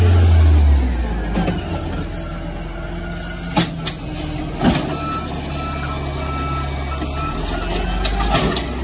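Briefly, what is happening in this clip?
Automated side-loader garbage truck's diesel engine running as the truck drives up and stops, with air-brake hisses and clanks.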